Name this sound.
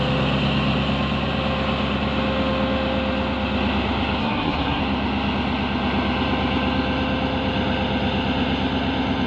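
diesel locomotive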